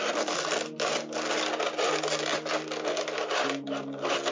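Clear plastic blister tray crinkling and crackling under the hands as it is pressed and handled, a dense run of scratchy crackles.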